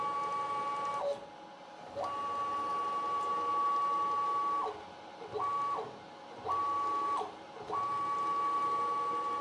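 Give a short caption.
CNC stepper motor driving the mill table's ballscrew through a jaw-type plum coupling with a steady high whine, stopping briefly between moves. A clicking runs with it, from the coupling's hard plastic spider rubbing as it shifts back and forth.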